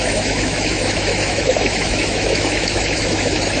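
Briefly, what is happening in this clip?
A small stream running over rocks: a steady rush of flowing water, with a low electrical hum beneath it.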